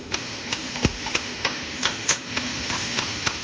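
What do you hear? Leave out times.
Metal spatulas clattering and scraping on a flat-top griddle, sharp taps coming in quick runs with a metallic ring, over food sizzling on the hot plate and a steady low hum.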